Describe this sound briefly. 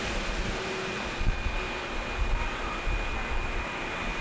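HB-2000 air compressor of a Keio 7000 series train running while the train stands still: a steady, noisy drone with a thin, high, steady whistle.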